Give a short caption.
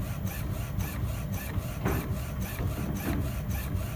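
UV flatbed printer running a print job, its printhead carriage and curing lamp shuttling across the bed.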